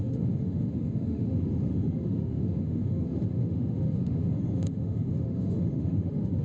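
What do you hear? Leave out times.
Steady low rumble of an Airbus A321neo's engines and rushing air, heard inside the passenger cabin as the jet climbs after takeoff.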